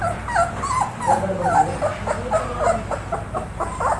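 Young puppies crying: a quick run of short, high cries that bend up and down in pitch, several a second.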